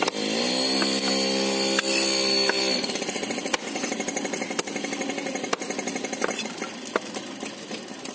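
Heavy knife chopping fish on a wooden block, a series of irregular sharp knocks. From about half a second in, a motor starts up, rises in pitch and runs steadily for about two seconds before cutting off.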